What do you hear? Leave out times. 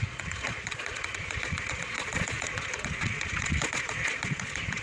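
Bicycle being ridden over a paved path: a stream of irregular clicks and rattles, with wind buffeting the microphone.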